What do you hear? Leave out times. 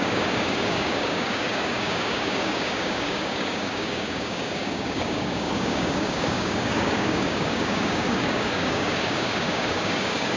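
Atlantic surf breaking along a sandy beach, heard from above as a steady rushing wash that slowly swells and eases.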